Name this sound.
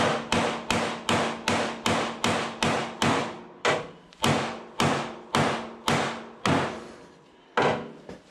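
knife on metal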